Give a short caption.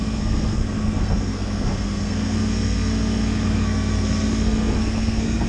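Snowmobile engine running steadily while the sled travels along the trail.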